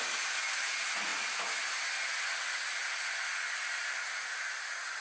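Steady hiss of rushing air that swells suddenly and then slowly fades, with a couple of faint knocks about one and a half seconds in.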